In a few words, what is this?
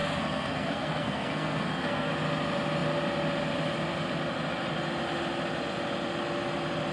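tractor engine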